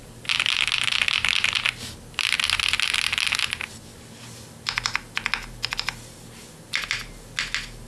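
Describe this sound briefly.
Typing on a Zoom65 Essential Edition R2 gasket-mount mechanical keyboard with a polycarbonate plate, lubed Smoothie linear switches and GMK keycaps.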